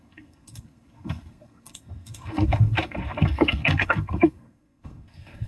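Typing on a computer keyboard: a few scattered clicks, then a quick run of keystrokes about two and a half seconds in that stops just before the end.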